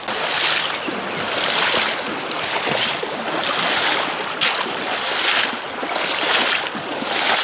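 A person wading through a shallow, rocky creek, the water splashing and swishing around the legs with each stride, about one step a second. There is a sharp knock about halfway through.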